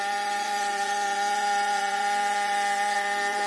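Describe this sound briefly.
Automatic mini CNC wood lathe running while its cutter turns a wooden blank: a steady, unchanging high-pitched whine over a fainter hiss of cutting.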